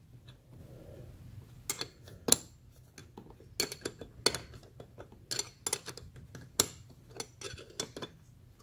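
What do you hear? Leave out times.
Irregular small metal clicks and taps of tools and parts being handled while the side cover and banjo fuel-line fitting go onto an Amal Mk 2 carburettor.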